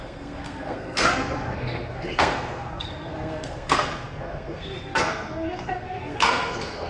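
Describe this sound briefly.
Pickleball rally.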